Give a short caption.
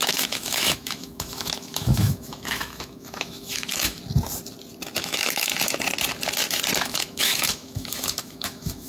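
Plastic cello-pack wrappers of trading cards crinkling and tearing as packs are opened and handled, in irregular crackly bursts.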